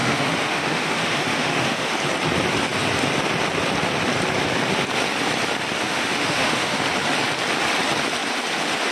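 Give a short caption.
Heavy rain pouring steadily, a dense unbroken hiss of falling drops.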